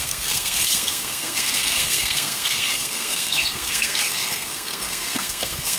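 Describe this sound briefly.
African elephant walking through dry grass: soft footfalls and faint rustling.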